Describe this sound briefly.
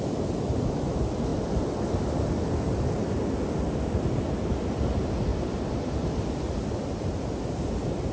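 Ocean surf breaking and washing up the beach: a steady rush of noise, heaviest in the low end, with wind buffeting the microphone.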